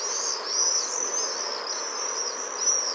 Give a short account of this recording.
Recorded with a parabolic microphone, swifts flying over Tierney Road, London